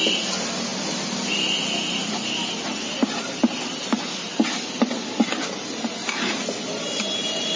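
Metal spatula scraping and tapping on a wide metal pan as gajar ka halwa (carrot halwa) is stirred and heated, over a steady hiss. From about three seconds in, the spatula knocks sharply on the pan, about two clicks a second.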